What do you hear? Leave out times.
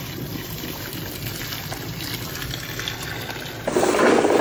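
A vacuum cleaner runs with a steady hum.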